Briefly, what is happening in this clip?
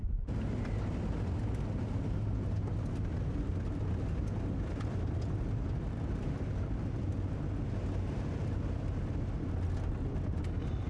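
Holden EH station wagon driving on a dirt road, a steady engine hum under wind buffeting the microphone.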